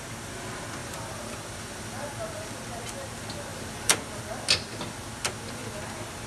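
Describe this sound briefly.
Scattered sharp clicks and taps of plastic conveyor chain links and a pin being worked into place, over a steady low hum.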